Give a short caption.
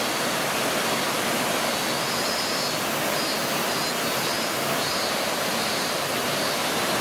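Nunobiki Falls waterfall: a steady, unbroken rush of falling water. A faint high-pitched pulsing chirp comes and goes over it.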